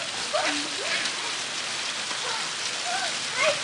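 A steady hiss with faint children's voices calling out now and then, briefly louder near the end.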